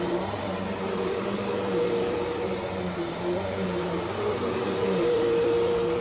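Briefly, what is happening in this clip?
Bissell PowerForce bagless upright vacuum cleaner running on carpet: a loud, steady motor whine with lower tones that waver up and down as it is worked.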